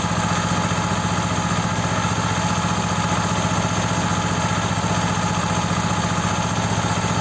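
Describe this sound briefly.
Brand-new BRAIT 17 hp single-cylinder petrol engine being started by its pull cord for the first time.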